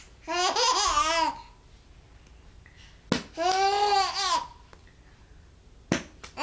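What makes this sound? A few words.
baby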